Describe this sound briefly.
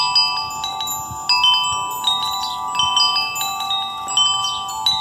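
Wind chimes ringing, struck irregularly with clear high notes that die away, sometimes several in quick succession, over a steady high whine.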